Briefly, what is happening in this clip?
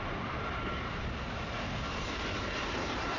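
Jet airliner passing low overhead on final approach to land, its engines whining.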